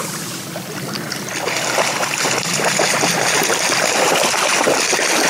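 Shallow lake water sloshing and splashing around someone wading, faint at first and growing louder with rapid small splashes from about one and a half seconds in.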